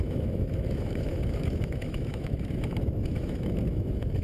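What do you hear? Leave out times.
Wind buffeting the microphone while a downhill mountain bike rolls fast over a dirt and gravel trail, a steady low rush with tyre noise underneath. A few sharp knocks and rattles from the bike come through over bumps.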